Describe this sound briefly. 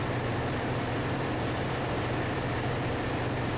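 Steady, loud drone of machinery running in a ship's engine room, with a constant high whine over it.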